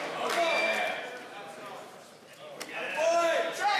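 Indistinct voices talking in a large, echoing hall. They fade for about a second in the middle, and a single sharp click comes near the three-second mark.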